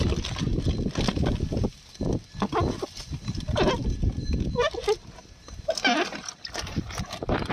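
Plastic fish-transport bags crinkling and rustling as they are gripped and worked in the tank water, with water sloshing and rough handling noise on the microphone. A few short pitched calls come through in the middle.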